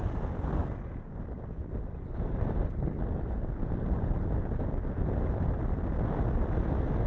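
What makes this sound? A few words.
model airplane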